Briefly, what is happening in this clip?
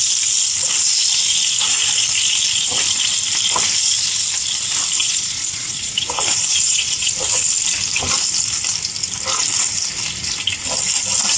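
Hot oil sizzling in a non-stick frying pan as pieces of salmon are fried and lifted out with tongs, with many small clicks and taps of the tongs against the pan.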